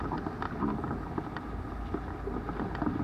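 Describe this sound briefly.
Steady rush of air over a hang glider in flight, heard as wind noise on the glider-mounted microphone, with scattered small clicks and rattles.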